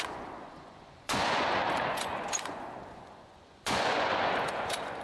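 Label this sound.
rifle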